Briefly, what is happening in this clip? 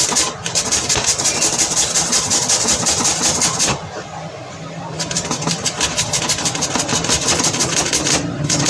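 Green papaya being grated by hand on a flat metal grater into an aluminium pot: quick, rhythmic scraping strokes.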